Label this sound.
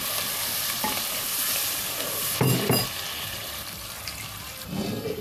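frying pot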